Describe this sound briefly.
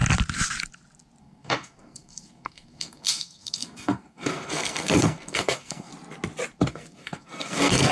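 A taped cardboard shipping box being opened: a Swiss Army knife blade slits the packing tape, the tape tears and the cardboard flaps scrape and crinkle, among scattered handling knocks.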